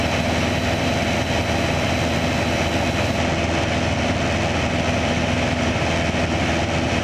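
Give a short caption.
Steady drone of a Piper PA-28 Archer's four-cylinder Lycoming engine and propeller at constant cruise power, heard inside the cabin.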